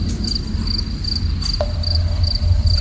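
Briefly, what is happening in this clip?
Crickets chirping in a steady, rapidly pulsing trill over a low, constant rumble.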